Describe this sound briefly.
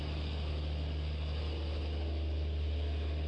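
Passenger train moving slowly past along a station platform: a steady low rumble and drone of the coaches and the generator car.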